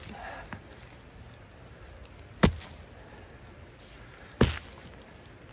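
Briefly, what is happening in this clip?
Shovel blade chopping into stony soil while digging a planting hole.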